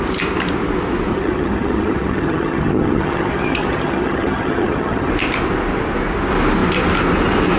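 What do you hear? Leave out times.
Mechanical keys on a Divoom Ditoo retro pixel speaker being pressed one at a time.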